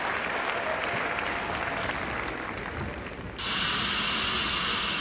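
Audience applauding and dying away, then about three and a half seconds in a loud, steady hiss cuts in abruptly.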